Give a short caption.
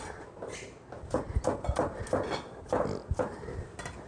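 Chinese cleaver slicing a red chili pepper on a wooden cutting board.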